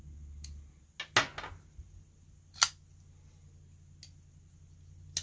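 A-TAC Phantom frame-lock flipper knife being flipped open and closed by hand: a series of sharp metallic clicks as the blade snaps out and locks and is snapped shut, the loudest about one and a half seconds in, near three seconds and near the end. It is deploying freely after its pivot screws were adjusted.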